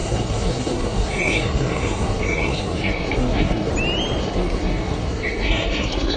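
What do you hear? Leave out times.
Birds chirping and trilling in short repeated bouts over a steady outdoor background hiss.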